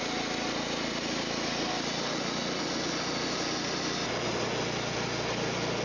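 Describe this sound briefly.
Wood-Mizer LT10 portable band sawmill running, its gas engine droning steadily while the band blade is pushed through a board for a thin test cut. Thin whistling tones come and go over the engine noise.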